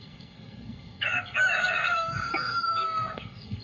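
A rooster crowing once: a short first note a little over a second in, then a long held note that fades out about three and a half seconds in.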